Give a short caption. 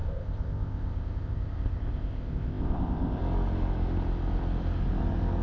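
Honda SH150i scooter's single-cylinder four-stroke engine running under way through city traffic.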